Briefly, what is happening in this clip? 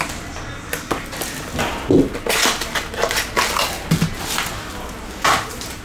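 Shrink-wrapped cardboard trading-card box being handled, its plastic wrap crinkling, with scattered short clicks and taps.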